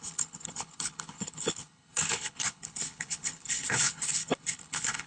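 Clear plastic blister packaging crinkling and clicking as it is handled and a ceramic heating element is slid out of its plastic tube: an irregular run of sharp crackles and clicks, the loudest a little past the middle.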